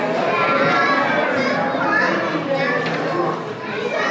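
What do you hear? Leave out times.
Young children's high voices talking and calling out over one another during play.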